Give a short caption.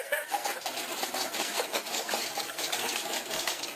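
Rock 'Em Sock 'Em Robots plastic boxing toy in play: a rapid, continuous clatter of the robots' punching arms and the thumb-button controls being worked hard.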